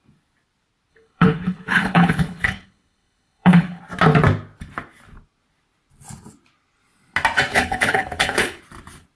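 Hard plastic parts of an ultrasonic humidifier knocking and clicking together as the water tank is handled on its base and the top cover is fitted. There are three short bursts of knocks and rattles, about one and a half seconds in, about four seconds in, and from about seven and a half seconds in.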